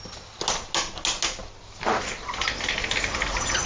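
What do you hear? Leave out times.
A curtain drawn back.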